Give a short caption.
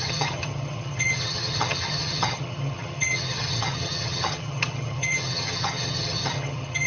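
CADD-Legacy 1 infusion pump priming its tubing.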